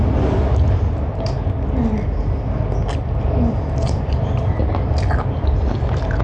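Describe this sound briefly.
Close-miked chewing of a mouthful of rice and chicken curry, with many small, sharp, wet mouth clicks.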